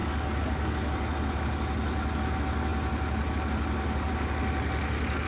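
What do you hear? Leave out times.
Massey Ferguson tractor engine running steadily, driving a PTO thresher that is threshing pearl millet, with the thresher's drum and fan adding a steady higher tone over the low engine hum.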